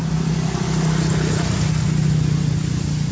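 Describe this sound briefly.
A motor vehicle passing on a road.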